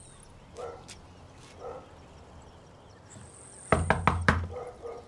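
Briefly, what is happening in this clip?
Knocking on a heavy wooden front door.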